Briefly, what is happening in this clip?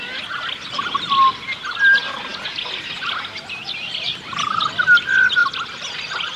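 A dense chorus of many birds calling.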